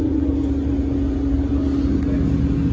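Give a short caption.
Steady low hum of a store's background, one constant tone over a low rumble.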